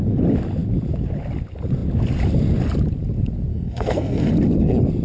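Low, steady wind rumble on the microphone, with water sloshing. About three and a half seconds in there is a sharp splash as the hands and trout go down into the creek water.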